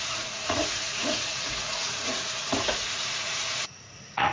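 Chickpeas frying in oil and spices in a pot, sizzling steadily while being stirred, with a few light knocks of the spatula against the pot. The sizzle cuts off abruptly near the end.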